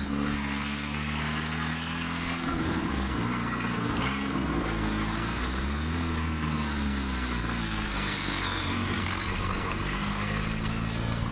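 Mk4 Volkswagen GTI's 1.8-litre turbo four-cylinder heard from inside the cabin while driving, its engine note rising and falling with the throttle over a high whine that climbs and drops. The exhaust flex pipe is broken, so the leaking exhaust sounds like a truck.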